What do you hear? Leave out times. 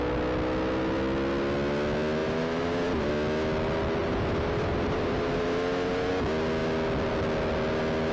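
Aprilia Tuono Factory V4 engine pulling hard on track.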